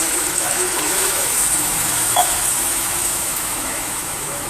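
Water poured into hot oil and spice paste in a steel kadhai, the oil sizzling and spitting as the water hits it. The hiss gradually dies down as the water takes over and the pan settles.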